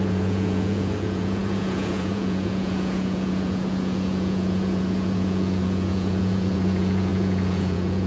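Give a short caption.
Shacman F3000 heavy truck's diesel engine running steadily on the road, heard from inside the cab.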